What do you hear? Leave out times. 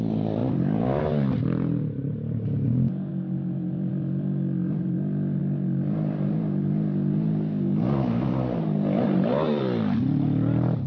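Small petrol engine of a child's off-road vehicle running and revving up and down over and over, its pitch rising and falling as it rides the dirt track.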